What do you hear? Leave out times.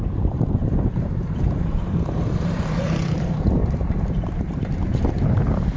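Wind buffeting the microphone of a camera on a moving bicycle, a steady low rumble.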